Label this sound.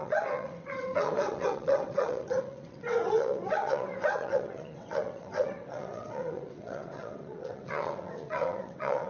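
dog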